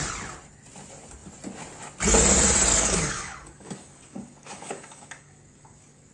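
Electric hand mixer's motor whirring with its twin beaters in cake batter, louder in two surges of about a second each, at the start and again about two seconds in, with a quieter steady hum between.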